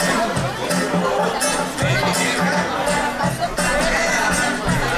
Cachoeira, Bahia, Brazil - Quinta do Preto Velho
Noite em Cachoeira na Rua 25, na quinta do Preto Velho.
Gravado com gravador Tascam DR 100
por Fred Sá
Atividade da disciplina de sonorização ministrado por Marina Mapurunga do curso de Cinema e Audiovisual da UFRB.
27 March 2014, 23:22